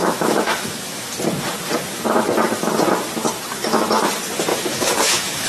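African grey parrot gnawing and tugging at the rubber backing of a kitchen rug: faint, irregular scratching, nibbling and rustling, with a brief louder swish about four and a half seconds in.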